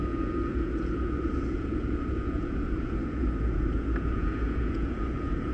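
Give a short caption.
Steady, muffled rumble of road traffic from the street below.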